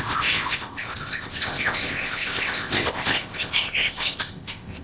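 Dried thyme rubbed between the fingers and sprinkled over raw fish: a dry rustling with many tiny crackles, fading out near the end.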